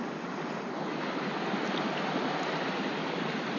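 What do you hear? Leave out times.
Steady rushing of a shallow creek flowing over its sandy, rocky bed.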